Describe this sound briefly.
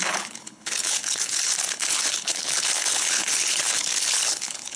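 Thin plastic packaging bags crinkling and rustling in three long spells as small plastic parts are unwrapped, with scattered light clicks of the parts being handled before the first spell.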